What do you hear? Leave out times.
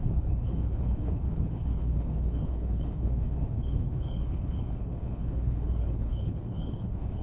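Metro Cammell (MLR) electric train running into the platform and coming to a stop, its ageing DC traction motors giving a deep, bass-heavy rumble.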